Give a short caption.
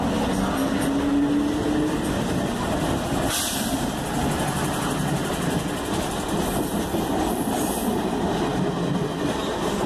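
Budd/Mafersa Série 1100 electric multiple unit pulling away, its traction motors whining and rising slowly in pitch as it gathers speed, over steady wheel-on-rail rumble. A few sharp clicks come from the wheels running over the track.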